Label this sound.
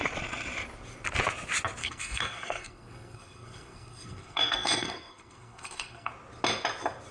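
trowel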